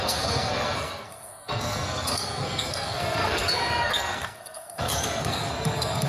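Basketball game in a gym: a ball bouncing on the court and a few short sneaker squeaks over crowd chatter. The sound drops sharply twice for about half a second.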